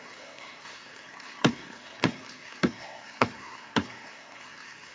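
Five sharp knocks in a steady beat, about two every second, over a faint murmur of voices.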